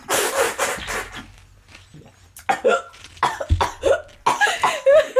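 A person spraying out a mouthful of coffee, then coughing and spluttering in short, sudden fits.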